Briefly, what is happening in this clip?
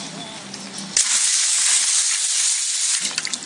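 Jet of water spraying onto an alloy wheel and the ground around it, a steady loud hiss. It stops briefly, starts again with a sharp click.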